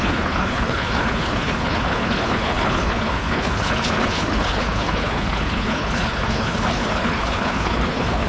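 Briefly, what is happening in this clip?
Steady low rumble of background noise with faint voices and a few light clicks.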